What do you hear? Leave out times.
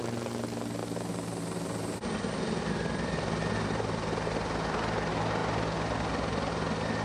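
Fire-rescue helicopter's rotor and turbine running loud and steady.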